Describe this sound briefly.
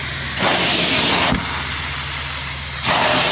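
Carpet-cleaning extraction vacuum rushing through a flat sub-surface extraction tool pressed onto wet carpet.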